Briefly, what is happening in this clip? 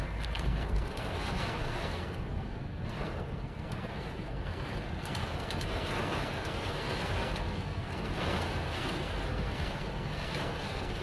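Heavy rain and hail hitting a car's roof and windshield, heard from inside the cabin over steady road noise.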